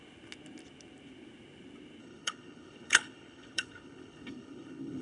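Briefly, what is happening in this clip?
Magtech 199 20-gauge single-shot break-action shotgun being handled and reloaded between shots: a few light metallic clicks.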